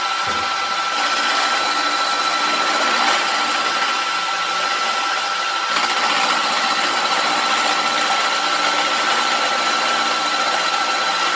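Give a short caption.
Milling machine running an end mill in a shallow side cut along a bent steel flat-bar lathe dog: a steady machine whine with one constant high tone.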